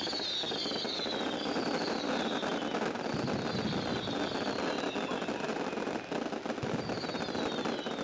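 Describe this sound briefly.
Fireworks display: a dense, continuous crackle of many small bursts and bangs.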